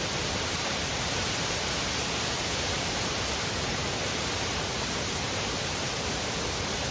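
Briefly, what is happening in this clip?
Pen Pych waterfall pouring down a rock face: a steady, even rush of falling water.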